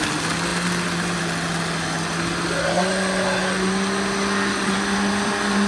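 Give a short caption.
Countertop blender motor crushing ice and fruit into a slushie.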